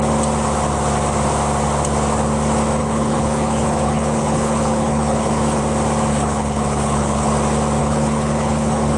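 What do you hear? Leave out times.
Piper Archer II's four-cylinder Lycoming engine and propeller, heard inside the cabin.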